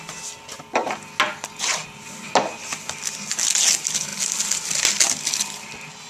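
A foil trading-card pack wrapper being torn open and crinkled by hand, with scattered sharp clicks and rustles; the crinkling is thickest from about three and a half to five and a half seconds in.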